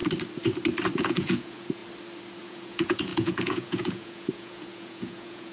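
Computer keyboard typing: two short runs of keystrokes, each about a second and a half long, then a few single clicks, over a faint steady hum.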